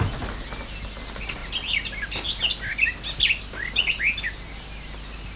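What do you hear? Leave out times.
Small birds chirping and twittering in short repeated phrases.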